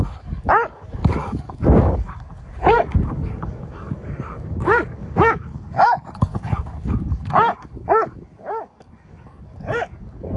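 A dog barking in short, high-pitched yips during play, about ten of them at irregular intervals, each rising then falling in pitch.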